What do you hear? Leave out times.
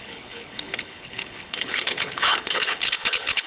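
Irregular clicks and light knocks of a WordLock 5-dial combination padlock being handled: its dials turning and the lock body knocking against the metal door latch.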